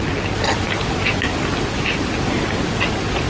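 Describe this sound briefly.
Close-miked chewing and biting of a chocolate-dipped hotteok, a crisp-edged Korean sweet pancake: sticky, wet mouth sounds with scattered crisp clicks.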